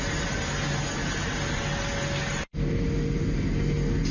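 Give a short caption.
Steady machinery drone aboard a fishing vessel: a low engine hum under an even hiss.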